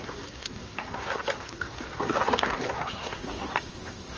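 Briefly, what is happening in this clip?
Kayak paddle strokes in calm river water.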